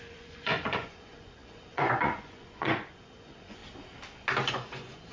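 Wooden cutting boards and wooden spoons being set down and stacked, knocking against each other in several sharp wooden clacks that come in small groups.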